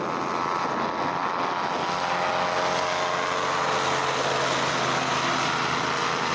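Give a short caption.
Christy 463 PC hovercraft running at speed, its thrust and lift engines and fan making a loud, steady drone with a high whining tone.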